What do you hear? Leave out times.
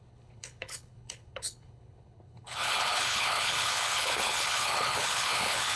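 Brushed 550 electric motor and geared transmission of a 1/10-scale RC crawler whirring as its wheels spin freely off the ground. It stops and restarts several times.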